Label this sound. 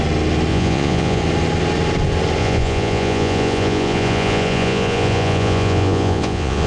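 bus engine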